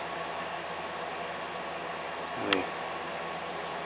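A cricket chirping steadily: a high, rapidly pulsing note over a faint low background hum.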